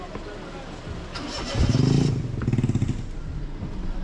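An engine revving up briefly about two seconds in with a hiss, then settling and fading over the next second or so.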